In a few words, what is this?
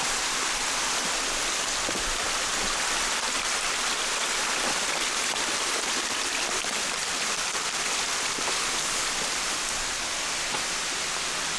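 stream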